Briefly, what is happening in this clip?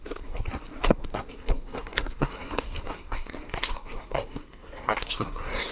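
Close-miked crunchy bites and chewing of crispy fried chicken.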